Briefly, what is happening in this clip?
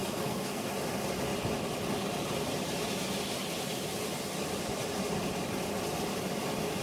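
Steam locomotive 99 582, a Saxon IV K narrow-gauge tank engine, on the move, heard from a microphone mounted on the locomotive itself: a steady, even running noise with no separate exhaust beats standing out.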